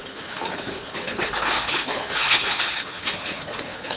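A spicy Thai shrimp salad of raw shrimp, chillies, lime and sauce being tossed and mixed with a utensil in a bowl: wet sloshing and rustling with scattered clinks of the utensil against the bowl.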